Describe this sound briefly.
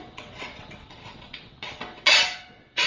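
Hand file rasping back and forth across the cut edge of a perforated stainless-steel cutlery holder, deburring a roughly cut opening. The strokes come in bursts.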